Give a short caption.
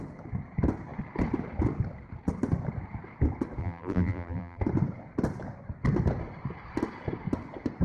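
Fireworks display.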